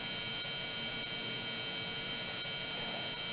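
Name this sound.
electrical hum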